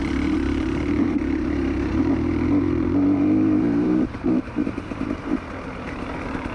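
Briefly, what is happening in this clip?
Dirt-bike engine running steadily under throttle.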